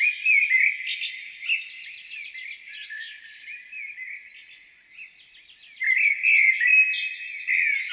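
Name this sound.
bird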